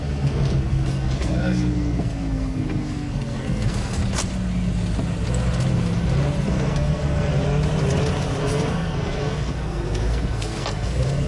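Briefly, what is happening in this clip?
Car engine and road noise heard from inside the cabin while driving, the engine note rising and falling as the car speeds up and slows.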